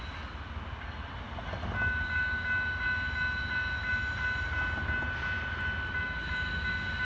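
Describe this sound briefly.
Approaching diesel freight train led by two BN locomotives.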